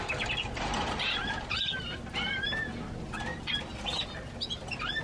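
Canaries chirping: many short, arched call notes, several a second, some dipping and some rising in pitch.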